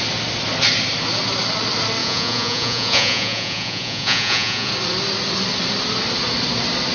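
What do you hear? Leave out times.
Welding robot's arc hissing and crackling steadily over a low machine hum.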